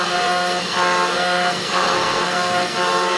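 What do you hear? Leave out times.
Desktop CNC router (3018 Pro Max) engraving an acrylic plate under water with a V-bit. The spindle motor runs steadily while the stepper motors sing in steady tones that start, stop and change pitch as the axes move.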